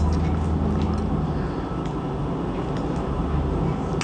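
A knife and fork cutting meat in a bowl, giving a few sharp clicks of cutlery on the dish over a steady low hum.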